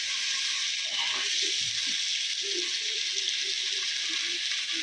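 Chicken and onion-tomato masala paste sizzling steadily in hot oil in a non-stick pot, stirred with a wooden spatula.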